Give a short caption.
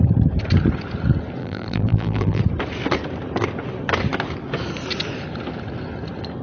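Wind buffeting the microphone in gusts, with scattered knocks and clicks from handling the rod.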